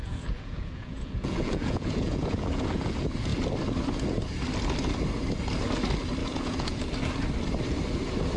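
Mountain bike riding a rough dirt trail: wind noise on the microphone over tyre rumble and many rattling clicks from the bike, getting louder about a second in.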